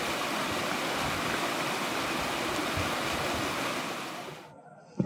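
Rushing water of a lake's outlet creek, a steady even rush that fades out a little after three and a half seconds in. A single sharp knock comes near the end.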